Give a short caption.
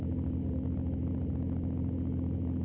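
Lexus drift car's engine idling, loud and steady at an even pitch, heard from inside its stripped, roll-caged cabin.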